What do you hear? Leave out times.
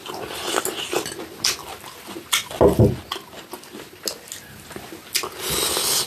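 Close-miked eating sounds: a person chewing mouthfuls of rice and side dishes eaten by hand, with wet smacks and short crunches. Their fingers mix the food on the plate.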